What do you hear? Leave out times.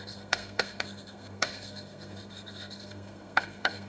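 Chalk writing on a chalkboard: quick sharp taps and short scrapes as letters are formed, coming in bursts.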